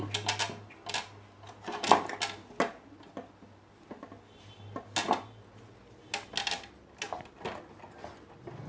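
Irregular clicks and clatters of small hard parts being handled and set down while a blender motor is taken apart, with a softer rustle near the end.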